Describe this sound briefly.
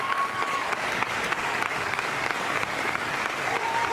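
Theatre audience applauding steadily.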